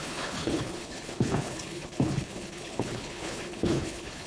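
Footsteps of a person walking at an even pace, a short faint click about every three-quarters of a second.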